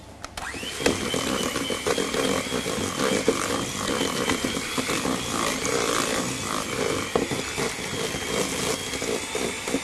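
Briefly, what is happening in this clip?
Electric hand mixer running, its twin beaters whisking egg yolks into creamed butter and sugar in a stainless steel bowl, with a steady motor whine over the rattle and scrape of the beaters in the mixture.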